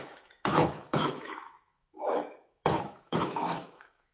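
Metal spoon scraping and stirring thick, sugary apple halwa in an aluminium pan: a handful of sharp scraping strokes, roughly in pairs, with short gaps between them.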